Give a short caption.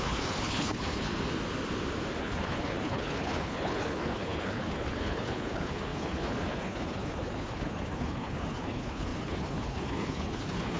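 White water rushing steadily through an anicut's spill gate, a continuous even rush of falling water.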